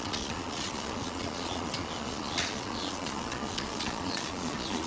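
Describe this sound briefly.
Whiteboard eraser wiped back and forth across a whiteboard.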